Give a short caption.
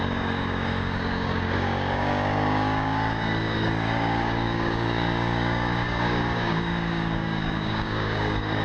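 Zongshen 190 cc single-cylinder four-stroke engine of a Super Cub–style motorcycle running under way.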